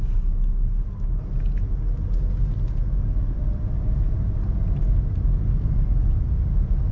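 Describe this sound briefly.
Honda Brio hatchback's small four-cylinder petrol engine and tyres heard from inside the cabin as a steady low rumble, the car driving slowly in a low gear on an asphalt road.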